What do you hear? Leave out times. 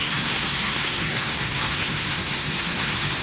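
Flour-coated chicken pieces deep-frying in hot oil in a pan: a steady sizzle of fine bubbles, the chicken nearly fully fried.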